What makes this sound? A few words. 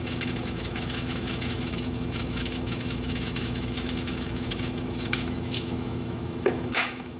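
spice shaker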